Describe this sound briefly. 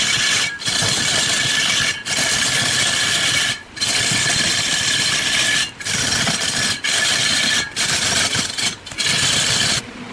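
Turning tool cutting a spinning wood blank on a large lathe.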